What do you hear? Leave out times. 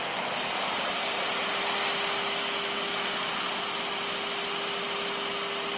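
A Bobcat S300 skid steer loader's diesel engine running steadily at working speed, with a steady whine above the engine noise, as the machine drives and raises and lowers its loader arms.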